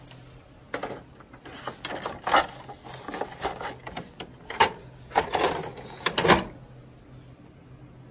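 Sheets of paper handled and pushed into a printer's paper tray: a run of rustles and sharp knocks for several seconds, loudest near the end, over a faint steady hum.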